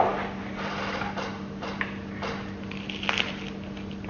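A toasted chicken panini handled in a cardboard takeaway box and bitten into: a sharp click near the start, soft handling rustles, then a crackly crunch of toasted bread about three seconds in. A faint steady hum runs underneath.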